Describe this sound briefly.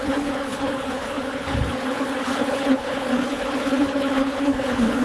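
Honey bees buzzing in numbers around opened hives, a steady, loud hum with no break.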